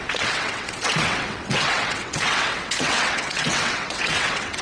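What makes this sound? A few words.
audience clapping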